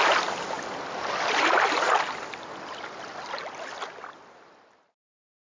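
Sea waves washing onto a beach, swelling twice about a second and a half apart and fading away. The sound cuts to silence about four seconds in.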